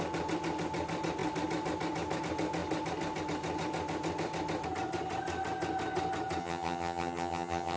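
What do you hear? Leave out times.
CNY portable embroidery machine stitching a design, its needle working in rapid, even strokes over a steady motor whine.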